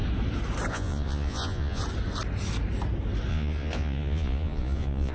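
Rustling and light clicks of a handheld phone being handled, over a steady low rumble.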